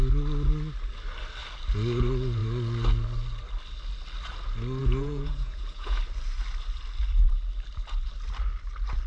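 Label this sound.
humming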